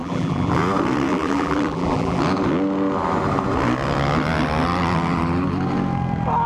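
Single-cylinder 450 four-stroke motocross bike at full throttle, its pitch climbing and dropping repeatedly as it shifts up through the gears, heard from the rider's helmet with wind noise over the microphone.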